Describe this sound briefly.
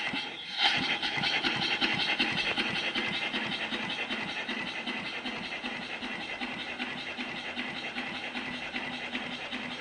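Small vertical steam launch engine running on compressed air. It starts as the valve is opened with a few uneven puffs.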